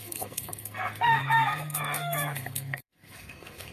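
A rooster crows once, about a second in, a call of about a second and a half that falls in pitch at its end. Before it, light knocks of a stone muller crushing garlic and ginger on a grinding stone; the sound cuts off suddenly near three seconds.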